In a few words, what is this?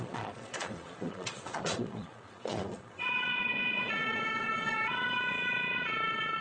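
emergency vehicle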